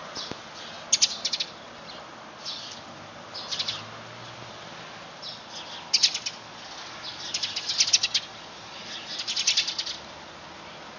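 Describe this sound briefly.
Small birds chirping in short bursts of rapid, high, clicking notes, repeated several times, over a steady background hiss.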